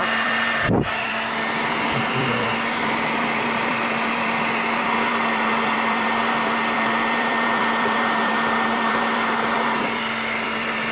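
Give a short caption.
Handheld hair dryer running steadily on its low, hot setting, blowing warm air onto a price sticker to soften the adhesive.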